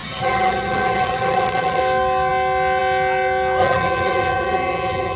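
Train horn sounding one long, steady blast of several tones together, starting about half a second in and cutting off near the end, over the rumble of a passenger train rolling past on the rails.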